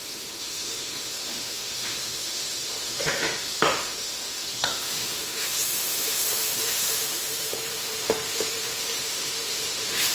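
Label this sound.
frying food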